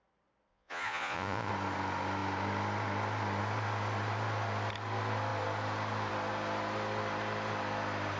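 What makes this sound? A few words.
motorcycle engine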